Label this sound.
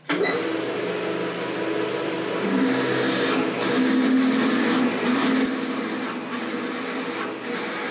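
lathe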